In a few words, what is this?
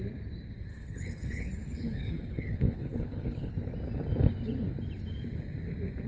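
bird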